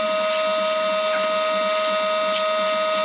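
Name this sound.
electric motor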